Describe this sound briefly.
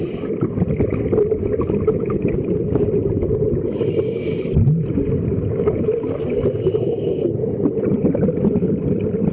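Steady muffled underwater rumble, as heard through a camera housing on a scuba dive.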